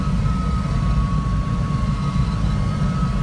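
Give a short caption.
Steady rush of airflow over the cockpit canopy of an ASK 21 glider in a fast descent, with a faint steady high tone running under it.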